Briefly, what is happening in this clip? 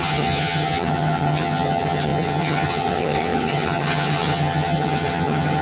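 Sanitary napkin packaging machine running, a steady mechanical hum with a few faint clicks.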